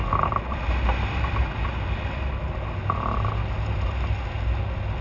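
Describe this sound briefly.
Airflow rumbling over the microphone of a camera mounted on a hang glider in flight: a steady low wind rumble, with brief faint knocks or rattles now and then.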